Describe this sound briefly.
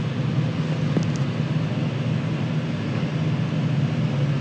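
Steady low hum and hiss of a room's background noise, with no voices.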